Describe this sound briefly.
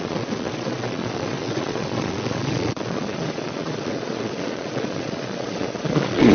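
Steady heavy rain.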